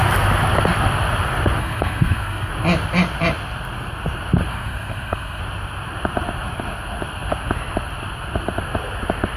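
Light rustling and small snaps of lemon-tree leaves and twigs as hands handle them, over a soft outdoor background. About two and a half seconds in, an animal gives three short calls in quick succession.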